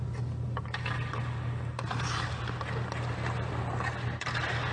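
Ice hockey skate blades scraping and carving on the ice through powerful crossover strides, with a few sharp clicks. A steady low hum runs underneath.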